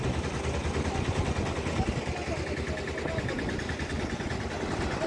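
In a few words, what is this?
trolley engine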